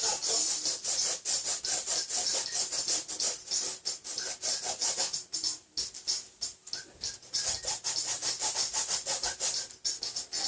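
A paintbrush scrubbing oil paint onto a stretched canvas in quick, repeated back-and-forth strokes, a dry scratchy rubbing.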